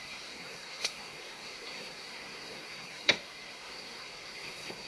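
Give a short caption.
Kitchen knife slicing a raw potato into long strips on a wooden board.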